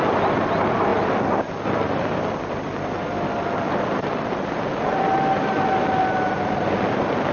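Steady rushing background noise of a cricket ground picked up by the broadcast's field microphones, with a faint held tone from about four and a half to six and a half seconds in.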